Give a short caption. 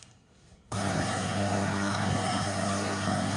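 Small metal parts clinking as they are dropped one by one into a stainless steel cup.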